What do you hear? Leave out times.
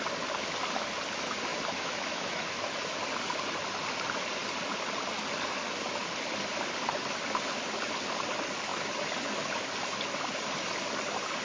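Mountain river flowing steadily over stones, an even, unbroken rush of water.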